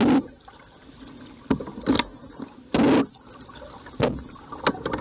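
Kayak paddle strokes: the blades splash into the water in separate strokes, the two loudest about three seconds apart, with smaller splashes and sharp knocks in between.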